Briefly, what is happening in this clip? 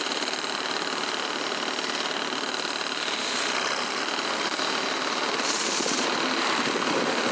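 Tatra T3 trams rolling slowly over a tram switch under repair, their wheels rumbling on the rails.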